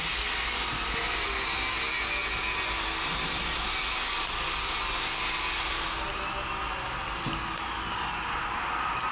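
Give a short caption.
Rain falling on corrugated roofing.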